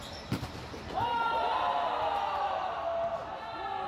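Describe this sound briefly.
Sharp slaps of a volleyball being struck and hitting the court at intervals, with players shouting and calling to each other, echoing in a large sports dome.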